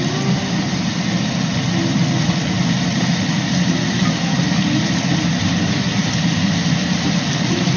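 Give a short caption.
Chicken pieces frying in an oiled pot on a gas stove: a steady sizzling hiss over a low steady hum, while vegetables are tipped into the pot and stirred.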